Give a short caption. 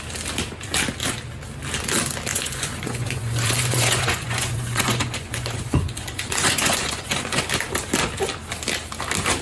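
Plastic courier mailer bag being cut open with a folding knife and crumpled as its contents are pulled out: irregular crinkling and rustling of plastic.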